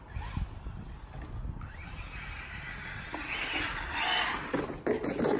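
Electric Arrma Typhon RC car driving across tarmac, its tyre and drivetrain noise growing louder as it comes closer, with a few sharp knocks and clatter near the end.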